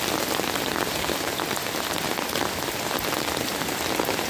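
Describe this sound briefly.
Steady rain falling on a wet asphalt road and roadside grass, a continuous hiss of rain with many small, sharp drop taps.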